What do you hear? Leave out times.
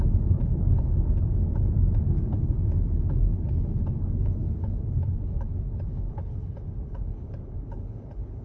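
Car engine and road noise heard from inside the cabin, with the turn indicator ticking evenly.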